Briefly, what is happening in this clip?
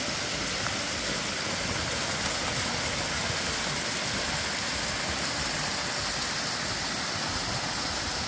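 Small woodland stream cascades.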